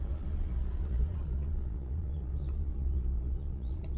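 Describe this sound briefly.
Plastic star-shaped spoke beads being pressed onto a child's bicycle spokes, giving a few faint clicks.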